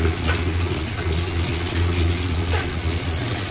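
Kitchen tap running into a stainless steel sink while an apple is washed under the stream.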